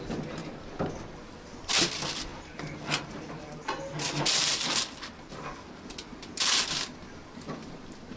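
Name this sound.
foil and tongs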